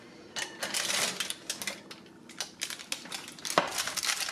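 Clatter and rattling of a loaf pan being slid off a wire oven rack and set down on the glass stovetop, with a couple of sharper knocks near the end.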